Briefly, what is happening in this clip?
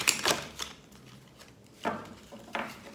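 A deck of oracle cards being handled.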